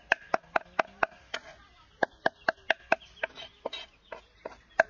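Metal cleaver chopping fast on a thick round wooden chopping block, mincing dried red chilies, at about four knocks a second, each with a short ring. The chopping slows and turns uneven for a couple of seconds in the middle, then picks up again.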